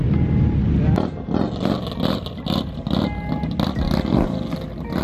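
Low rumble heard from a moving motorcycle. About a second in it cuts to several motorcycles rolling past slowly at low revs, with uneven engine pulses.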